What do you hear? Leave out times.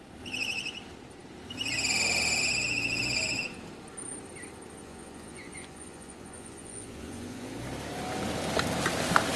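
Lada Niva pulling a caravan out of an overgrown hedge.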